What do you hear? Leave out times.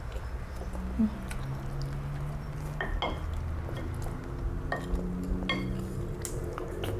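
Close-up eating sounds: chewing, with wooden utensils clicking and scraping against a plate.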